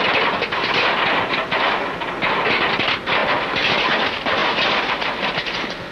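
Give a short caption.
Irregular rustling and crackling of dry brush and leaves as people move through it on foot, with many small snapping clicks.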